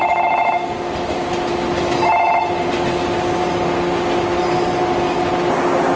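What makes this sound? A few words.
train bell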